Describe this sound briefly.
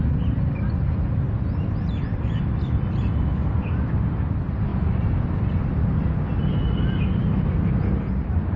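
Outdoor ambience.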